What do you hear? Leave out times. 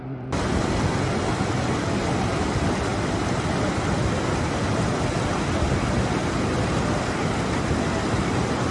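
Mountain stream rushing over rocks.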